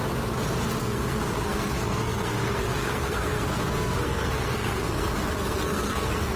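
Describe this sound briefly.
Honey bees from an open hive buzzing together in a steady low hum.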